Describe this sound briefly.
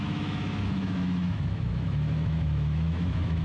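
Twin-turbo 4.1-litre V6 (a stroked Nissan R35 GT-R VR38 engine) in a Toyota 86 running loud, its revs rising and falling several times.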